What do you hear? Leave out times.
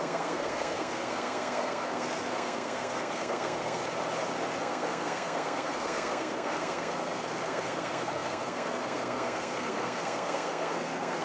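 Passenger ferry under way: a loud, even rush of water and wind over the boat's steadily running engine, with a steady whine on top.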